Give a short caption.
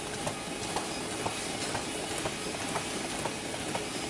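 Folder gluer running: a steady mechanical hum of its belts and rollers.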